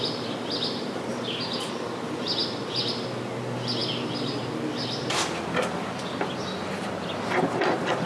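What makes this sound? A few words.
hand tools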